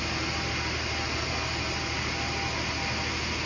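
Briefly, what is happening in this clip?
Large industrial band sawmill running steadily as a log is fed through the band blade on its carriage. It is a loud, unchanging mechanical drone with several constant tones over a continuous rush of cutting noise.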